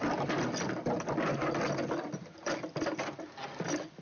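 Old wooden plank door, locked, being shoved and wrenched open: a dense run of rattling, knocking and creaking wood.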